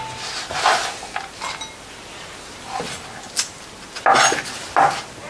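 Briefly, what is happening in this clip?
Chef's knife knocking and tapping on a plastic cutting board as ginger and garlic are cut, with scattered single strokes.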